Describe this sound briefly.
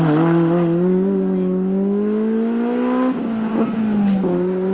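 Honda Civic Type R rally car's four-cylinder engine revving hard, its pitch rising and falling as it brakes into and accelerates out of tight corners, with tyre squeal.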